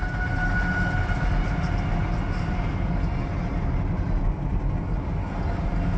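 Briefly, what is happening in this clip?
Long double-stack intermodal freight train rolling past: a steady low rumble of wheels on rail.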